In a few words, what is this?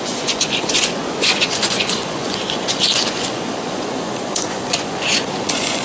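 plant leaves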